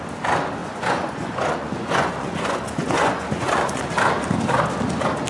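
Hoofbeats of a horse cantering on soft arena footing, a steady rhythm of about two strides a second.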